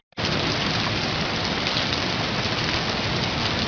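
Steady rain, an even hiss that starts a moment after a voice cuts off and holds at one level.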